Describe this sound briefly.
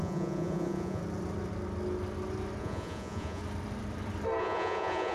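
A diesel freight locomotive approaches, sounding its chime air horn in the grade-crossing pattern: long, long, short, long.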